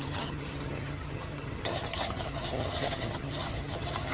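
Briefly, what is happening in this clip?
Close handling sounds: scraping and rustling with many small clicks over a steady low hum.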